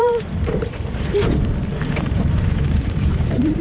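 A short laugh, then a steady low rumble with scattered light taps and patter on an aluminium fishing boat in rough weather.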